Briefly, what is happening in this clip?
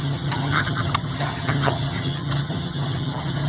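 Steady low hum with faint, short high-pitched chirps repeating in the background, and a few soft clicks.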